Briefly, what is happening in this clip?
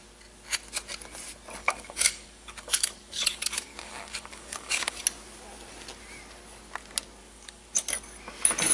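Small metal clicks and clinks, irregular and sharp, as a spacer is worked off the input shaft in the front bore of an Eaton Fuller Roadranger 13-speed semi truck transmission.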